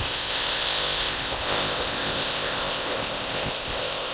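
Okra and sliced tomatoes sizzling in oil in an aluminium pot while being stirred with a wooden spatula: a steady hiss.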